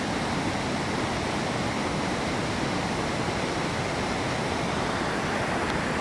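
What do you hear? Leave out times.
River in flood, muddy brown water rushing past in a steady, loud roar of fast-moving water.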